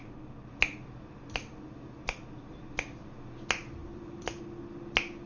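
Finger snaps keeping a steady beat, a little under one and a half snaps a second, eight in all: the pulse counted for reading a 4/4 rhythm aloud.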